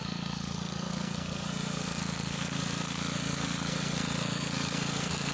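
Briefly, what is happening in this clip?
Small petrol engine of a Honda-branded mini power tiller running steadily while its rotary tines churn dry soil.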